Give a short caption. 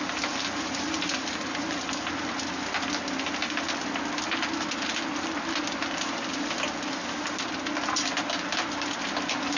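Straw fire burning hard under a grill of hagfish, crackling and popping continuously, over a steady low hum.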